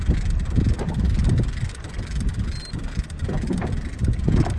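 Wind buffeting the microphone aboard a small boat at sea, a loud low rumble that rises and falls in gusts. A short high beep sounds about every three seconds, three times in all.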